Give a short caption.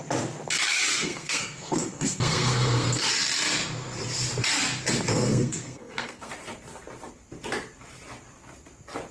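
Packing tape pulled off a handheld tape dispenser again and again to seal cardboard boxes.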